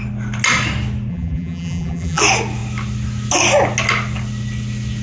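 Wooden toy pieces clacking and clattering as they are handled, a sharp knock about half a second in and a quick cluster of clacks around the middle, over a steady low hum.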